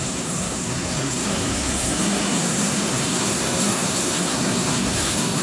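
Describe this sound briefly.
Aircraft engines running: a steady drone with a thin high whine that rises slowly.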